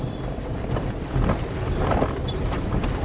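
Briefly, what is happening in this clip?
Low rumbling background noise that grows steadily louder, with scattered light clicks and a few soft knocks.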